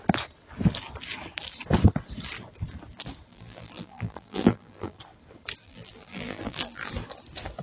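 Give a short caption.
Close-up eating sounds: a hand mixing rice and egg curry on a banana leaf and mouthfuls being chewed, heard as irregular sharp clicks and wet mouth noises.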